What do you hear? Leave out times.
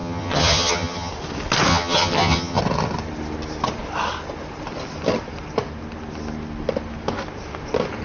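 Snowboard hitting and sliding on a metal rail and snow.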